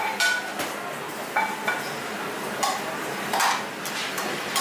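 Metal kitchenware clinking and knocking: tongs, pans and a steel lid handled at a commercial grill, a handful of sharp clinks, a couple ringing briefly, over a steady kitchen background rush.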